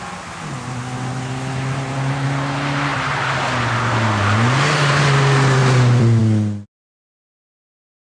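Opel Corsa rally car's engine pulling hard as the car approaches, growing steadily louder. Its revs dip briefly and climb again about four seconds in. The sound cuts off suddenly about six and a half seconds in.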